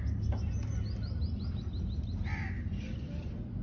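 Birds calling: a rapid run of short high chirps, several a second, and two louder calls about two and a half seconds apart, over a steady low rumble.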